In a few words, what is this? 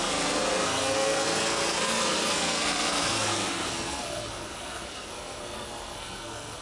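car engine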